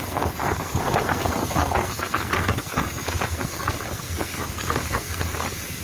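Long-tail boat engine droning steadily while the boat is underway, with wind buffeting the microphone.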